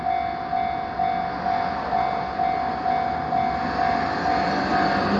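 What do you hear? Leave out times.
Japanese railway level-crossing warning bell ringing in a steady, evenly repeated ding while a Shin-Keisei Electric Railway train runs through the crossing.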